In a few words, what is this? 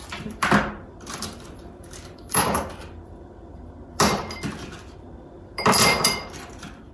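ice cubes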